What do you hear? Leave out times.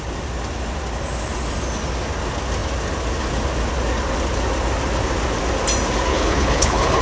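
A diesel-hauled freight train passes close by: the GE C36 lead locomotive and the units behind it run with a steady low rumble and a slowly rising whine.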